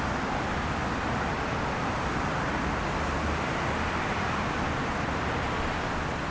rence people mover station, downtown detroit
MI, USA